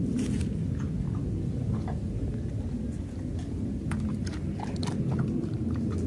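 A dog licking raw chicken breasts in a plastic tray: scattered wet tongue clicks and smacks, over a steady low rumble.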